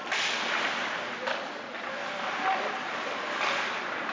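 Ice hockey play on the rink: skates scraping the ice in short hissing bursts and a couple of sharp clacks, over a steady rink hubbub with distant shouting voices.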